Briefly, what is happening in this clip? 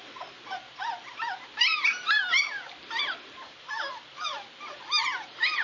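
A litter of two-week-old White Shepherd puppies whimpering and squeaking, many short high calls overlapping almost without pause.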